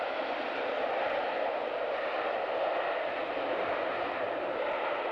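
Two Panavia Tornados' RB199 turbofan engines at takeoff power during a side-by-side pair takeoff roll: a loud, steady jet roar.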